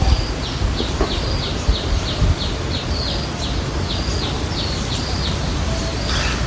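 A bird calling faintly: a rapid series of short, high notes, about three a second, that stops about four and a half seconds in, over a faint low rumble.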